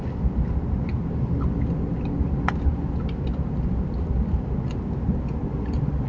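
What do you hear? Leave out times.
Raccoon eating dry food, with scattered sharp crunches over a steady low hiss and rumble from the trail camera's microphone.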